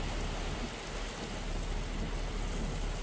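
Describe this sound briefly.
Heavy rain falling steadily in a dense hiss, with a constant low rumble underneath.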